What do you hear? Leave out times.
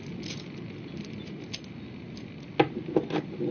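Small magnetic balls clicking and snapping together as hands press and pull them into place, in sharp separate clicks at irregular intervals.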